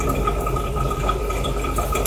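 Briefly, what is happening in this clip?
Home moonshine still's distillate dripping from a hose into a funnel and glass jar, over a steady faint tone.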